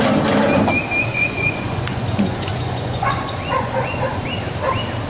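A short, loud rattling burst right at the start, then small birds chirping with a repeated high trill.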